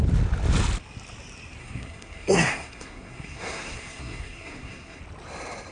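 Wind noise on the microphone and water splashing around a wading angler, cutting off about half a second in. Then a quieter stretch of breeze and water, with a man's short falling groan about two seconds in.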